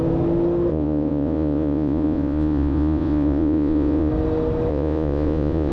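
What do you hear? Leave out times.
Tuned Audi B8 S4's supercharged 3.0-litre V6 with a non-resonated Milltek exhaust, heard from inside the cabin on track.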